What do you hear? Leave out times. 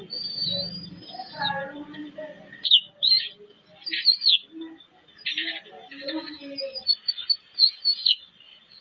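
Eaglets chirping in the nest.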